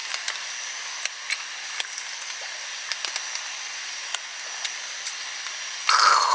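Rain pattering on a tent: a steady hiss dotted with the sharp ticks of single drops. About six seconds in, a louder rushing noise cuts in.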